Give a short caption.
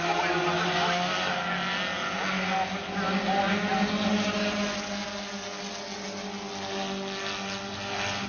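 A pack of four-cylinder stock cars racing on a short oval, several engines running hard at high revs together.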